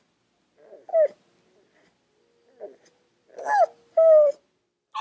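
Old pug whining and crying in short pitched calls. The loudest two come around three and a half seconds in, and a longer falling cry starts near the end. He is calling for attention: blind and deaf, he needs to be touched.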